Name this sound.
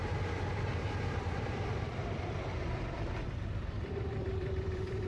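boat engine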